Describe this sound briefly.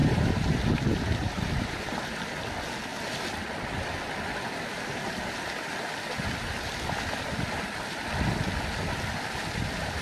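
Thick stream of water gushing from a concrete tank and splashing down onto a person bathing beneath it: a steady, continuous rush of falling water.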